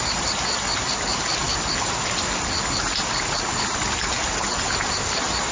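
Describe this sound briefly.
Autumn crickets singing in a steady chorus: a continuous high-pitched shrill with a fast pulsing trill below it, over a soft even hiss.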